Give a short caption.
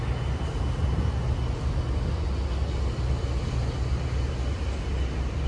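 Sea wind rumbling steadily on the microphone at the harbour's edge, over a low background of boat engines and moving water.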